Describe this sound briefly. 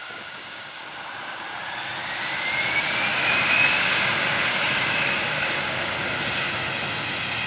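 Airbus A330-900neo's Rolls-Royce Trent 7000 turbofans as the airliner rolls past on the runway.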